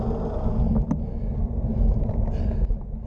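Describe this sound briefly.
Wind noise and tyre rumble from a bicycle rolling along a paved road, heard through a handlebar-mounted camera, with scattered sharp knocks from bumps and cracks in the pavement.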